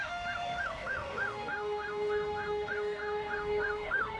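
Emergency vehicle siren in a fast yelp, each sweep rising and falling about four times a second, over a few steady held tones.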